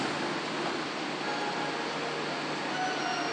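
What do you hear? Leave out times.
Tokyo Metro Ginza Line 01 series subway train pulling out of the station and accelerating away: steady wheel-on-rail running noise with motor tones that rise in pitch as it gathers speed, echoing in the underground platform.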